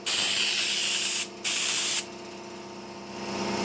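Air spray gun with a 2.5 mm nozzle spraying thick speckled decorative paint: a loud hiss in two bursts with a short break between them, then quieter for about a second with a steady hum underneath, the hiss building up again near the end.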